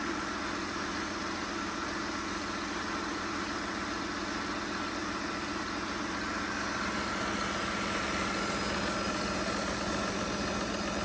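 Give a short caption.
2009 Mercedes OM 926 LA 7.2-litre inline-six turbodiesel engine idling steadily, with an even low pulsing.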